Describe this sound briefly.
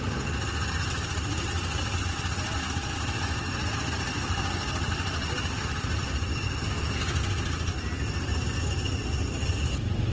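Small petrol engines of Tomorrowland Speedway ride cars running.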